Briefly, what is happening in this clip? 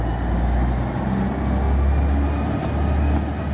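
Keiyo Rinkai Railway centre-cab diesel locomotive idling steadily.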